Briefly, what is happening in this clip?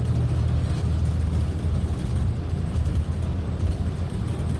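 Transit bus running on the road, heard from inside near the front: a steady low engine drone with road noise, its pitch shifting as the bus changes speed.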